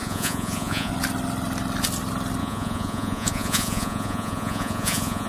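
Steady engine hum from an unseen motor, with a handful of light clicks and small splashes as a caught fish is handled at the water's edge.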